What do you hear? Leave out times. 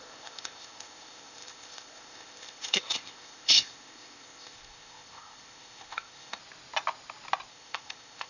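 Light metallic clinks, taps and clicks of tools and small metal parts being handled while a chainsaw is worked on. They come irregularly.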